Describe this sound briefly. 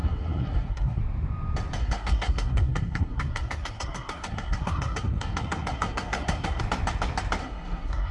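Heavy quarry machinery running: a wheel loader's diesel engine and the crushing and screening plant make a steady low rumble.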